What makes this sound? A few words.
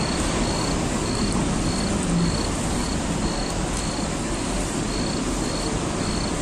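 insect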